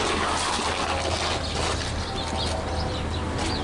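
Rustling, scuffing handling noise as the camera is carried and moved, over a steady low hum.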